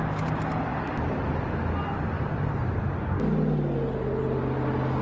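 Road traffic on a busy multi-lane street, cars passing with a steady rush of tyre and engine noise. A steady engine hum joins about halfway through, and near the end the sound changes to a louder low rumble.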